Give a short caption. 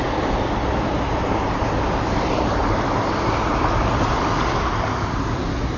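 Wind blowing hard against the microphone.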